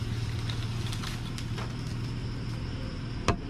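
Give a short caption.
Steady low hum of an idling engine, with scattered sharp crackles and snaps from a burning hornet nest.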